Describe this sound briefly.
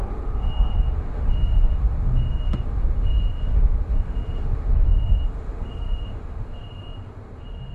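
Ballast regulator working the track.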